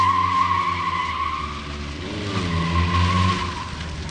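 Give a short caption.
A sedan drifting on tarmac: a steady tyre squeal over the engine revving up and down.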